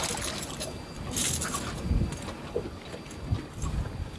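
Small waves slapping against a boat's hull, with several low thumps about two seconds in and toward the end.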